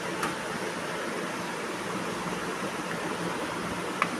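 Steady rushing background noise with no clear source, with a light click about half a second in and a sharper click near the end.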